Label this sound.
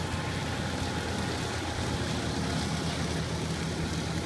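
tractor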